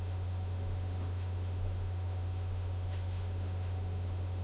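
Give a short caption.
Steady low hum with a few faint higher steady tones over it, broken only by a few faint clicks.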